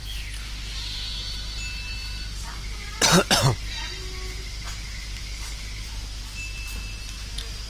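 A person coughing twice in quick succession, two short loud bursts about three seconds in, over faint steady background hiss.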